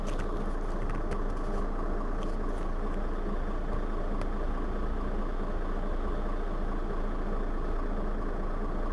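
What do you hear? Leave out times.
Mercedes-Benz Citaro Facelift city bus's rear-mounted engine idling steadily while the bus stands at a stop.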